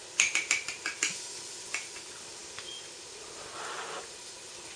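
A metal spoon clinking several times in quick succession against a cup of hot chocolate, with one more clink a little later; near the end comes a short, soft puff of breath blowing on a spoonful to cool it.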